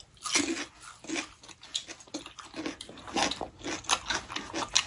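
Raw cucumber being chewed, a faint series of irregular crisp crunches.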